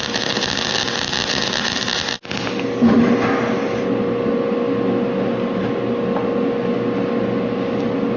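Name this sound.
welder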